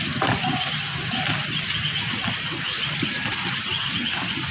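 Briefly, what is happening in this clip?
Steady, high-pitched chorus of insects and frogs calling, with a few faint scattered knocks.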